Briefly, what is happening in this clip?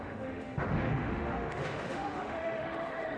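Background voices and crowd noise in a gymnastics arena.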